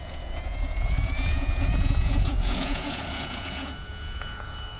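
Radio-controlled model airplane's motor at take-off power: a whine that rises in pitch over the first couple of seconds as the plane rolls and lifts off, then holds steady as it climbs, under a low rumble that peaks about two seconds in.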